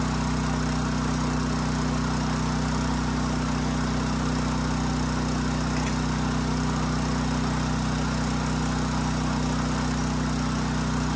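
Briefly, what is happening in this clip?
Rail bike travelling along the track, giving a steady, unbroken mechanical drone.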